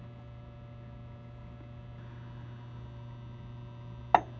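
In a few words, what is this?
metal parts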